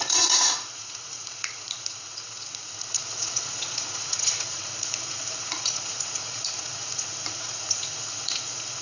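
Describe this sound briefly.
Split chickpea fritters sizzling and crackling in hot oil in a pan, a steady hiss broken by scattered sharp pops.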